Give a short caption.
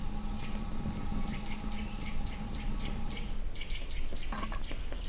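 Wood fire crackling and popping.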